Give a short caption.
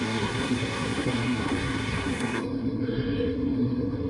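Handheld butane torch burning with a steady hiss.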